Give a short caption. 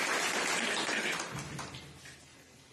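An audience applauding.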